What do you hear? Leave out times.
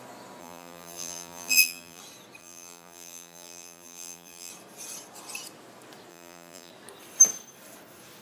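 Steel blade of a small Tramontina Century paring knife being stroked across a Shapton 5000-grit ceramic whetstone, a run of short scraping rasps.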